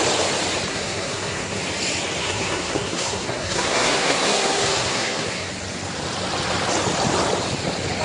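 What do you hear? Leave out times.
Small sea waves breaking and washing up onto a sandy beach.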